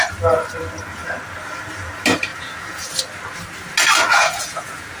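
Metal spoon scraping and clinking against an aluminium cooking pot while rice is scooped, with a sharp clink a little over two seconds in and a louder clink with a short ring about four seconds in.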